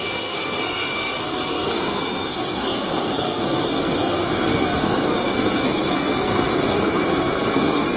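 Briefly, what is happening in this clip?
Antonov An-124's four D-18T turbofan engines at taxi power: a loud, steady jet roar.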